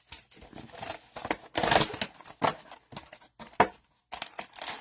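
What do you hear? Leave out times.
Cardboard blaster box of 2022 Donruss Optic football cards being opened by hand: irregular tearing and rustling of the cardboard and foil card packs crinkling as they are handled and pulled out.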